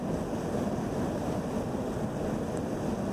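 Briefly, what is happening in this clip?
Steady road and wind noise inside a car cruising at highway speed, an even rush with no changes.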